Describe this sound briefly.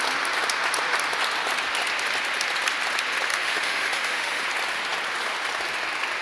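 A large congregation applauding in a vaulted cathedral nave.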